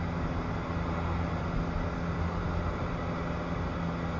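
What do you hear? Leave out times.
Light touring aircraft's piston engine and propeller droning steadily in flight, heard inside the cabin with airflow hiss.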